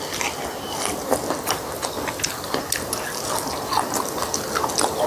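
A person chewing food: faint, scattered mouth clicks and smacks about once every second.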